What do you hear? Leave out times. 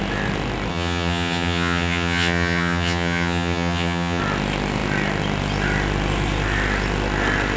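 Birds calling outdoors.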